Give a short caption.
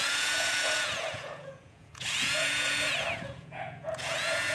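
Cordless drill with its chuck removed, its motor run in about five short trigger pulls: each time the whine climbs in pitch, holds, and winds down again.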